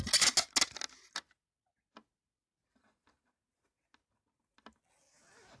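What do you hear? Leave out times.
Handling noise as the phone is moved about and set down beside a wire cage.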